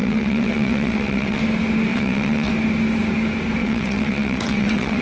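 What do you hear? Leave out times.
Steady mechanical hum of a ship's cold-storage refrigeration and fan machinery with a strong low tone.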